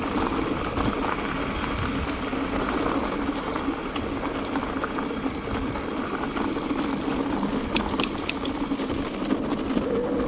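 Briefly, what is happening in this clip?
A bike ridden over a rocky trail: tyres crunching and knocking over loose stones.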